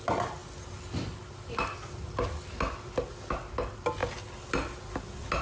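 A silicone spatula stirring thick carrot halwa in a stainless steel pot, mixing in dry milk powder, with scraping and sharp knocks on the pot at an uneven pace of about two a second.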